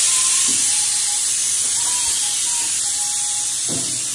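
A steady, loud hiss, with faint wavering thin tones beneath it.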